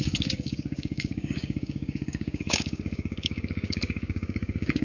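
Small engine of an irrigation pump running steadily with an even, rapid low thudding as it drains the pond, with a couple of sharp clicks on top.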